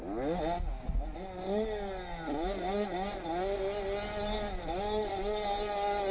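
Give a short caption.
Dirt bike engine being ridden off-road, its revs rising and falling over and over as it is throttled on and off.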